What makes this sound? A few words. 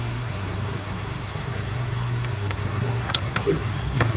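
engine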